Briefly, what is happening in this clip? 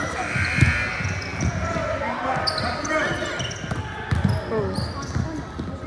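A basketball bouncing on a hardwood gym floor during play, with players and people courtside calling out.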